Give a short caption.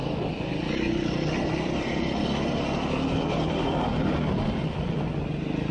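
Beta 390 RRS dual-sport's single-cylinder four-stroke engine running as the bike is ridden off-road.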